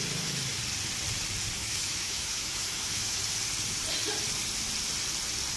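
Cast-iron skillets of meat and potatoes in gravy sizzling and simmering on the burners: a steady hiss.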